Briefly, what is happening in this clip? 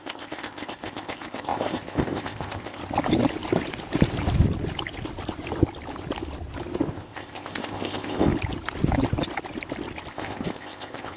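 Kayak paddle strokes in canal water: water splashing and trickling off the paddle blades in an irregular rhythm.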